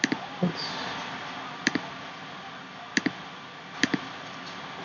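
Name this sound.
computer mouse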